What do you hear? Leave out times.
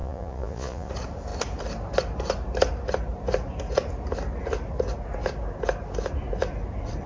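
Hand ratchet clicking in quick, regular clicks as it tightens a filter wrench on an oil filter.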